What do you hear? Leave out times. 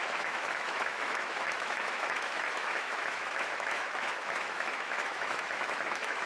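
Audience applauding.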